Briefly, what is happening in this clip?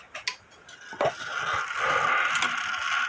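Antique Ansonia clock movement: a few light clicks as its hands are turned.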